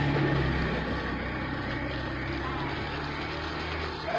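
A motor vehicle's engine running with a steady low hum, which fades out about three and a half seconds in.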